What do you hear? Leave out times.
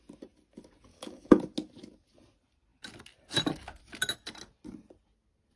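Glass nail polish bottles and other small items clinking, tapping and rattling irregularly as they are handled and set into plastic bins in a drawer.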